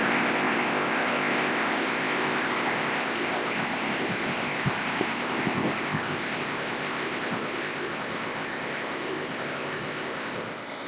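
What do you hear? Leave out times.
Rappahannock River in flood, rushing through rapids.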